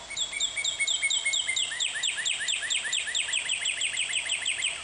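A bird singing a run of clear, repeated notes that start spaced out and quicken to about five a second, lasting about five seconds before stopping abruptly.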